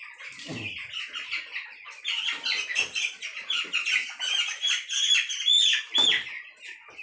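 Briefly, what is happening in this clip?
Many broiler chicks peeping at once: a dense chorus of high chirps that swells louder in several stretches, with a few short knocks in between.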